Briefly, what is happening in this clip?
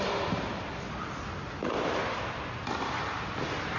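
Tennis ball struck back and forth with rackets in a rally on an indoor court, each sharp hit echoing in the hall.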